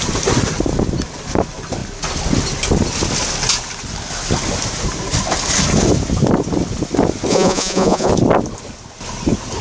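Gusting wind buffeting the microphone on an open boat, an uneven low rumble that swells and drops. A single sharp click comes about four seconds in.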